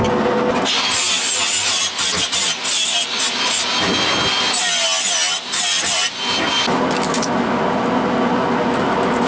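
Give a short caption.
Continuous rasping and scraping as steel plate is worked by hand.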